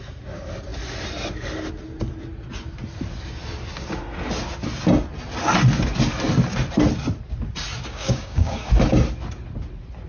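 Styrofoam packing and a cardboard box being handled: rubbing and scraping noise, with a few sharp knocks in the second half.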